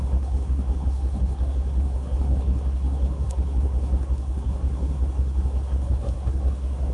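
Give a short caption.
A fishing boat's engine running with a steady low drone.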